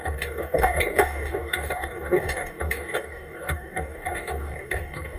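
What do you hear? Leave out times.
Off-road 4x4 truck's engine running at low speed, with a continuous rattling clatter from the truck and its tyres crawling over sand and gravel. Heard from a camera mounted low on the outside of the truck beside a front wheel.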